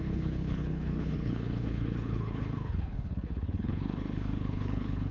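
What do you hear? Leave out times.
ATV engine running under load while riding through deep snow, its engine speed dropping and picking up again several times.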